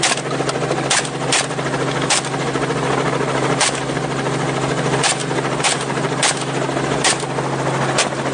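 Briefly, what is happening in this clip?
A light helicopter flying low overhead, its rotor and engine running steadily, while a FosTech Origin 12 semi-automatic 12-gauge shotgun fires from it in quick, irregular shots.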